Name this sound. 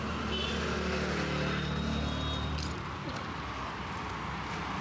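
motor vehicle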